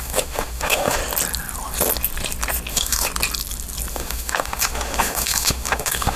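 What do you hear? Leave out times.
A person biting and chewing curried meat pulled off the bone, with many short, sharp mouth clicks and smacks as she eats.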